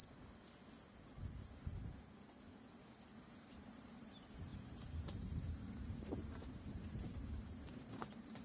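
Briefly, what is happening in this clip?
Steady, high-pitched chorus of insects trilling without a break, with faint low rumbling now and then in the first two-thirds.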